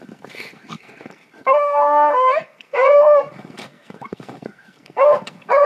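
Hound baying: one long drawn-out bay, a shorter one right after, then two short bays near the end. It is typical of a scent hound giving tongue while trailing.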